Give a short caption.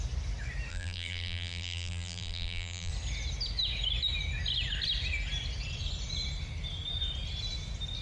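Several songbirds singing and calling at once: a dense chorus of overlapping chirps and trills, with a low steady rumble underneath.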